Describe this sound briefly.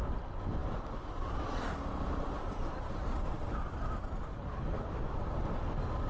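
Road traffic and engine noise heard from a motorbike on the move, with a heavy, uneven low rumble throughout.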